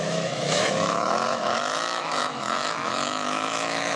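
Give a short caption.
Several racing lawn tractor engines revving as the machines lap a dirt oval, their overlapping pitches rising and falling again and again as they throttle up on the straights and ease off into the corners.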